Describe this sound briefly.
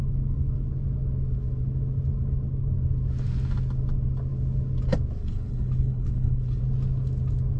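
Car driving on a city street, heard from inside the cabin: a steady low engine hum and road rumble.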